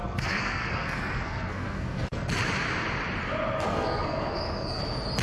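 Jai alai pelota hitting the fronton's front wall, sharp cracks about half a second in and about two and a half seconds in, each echoing long in the large concrete hall.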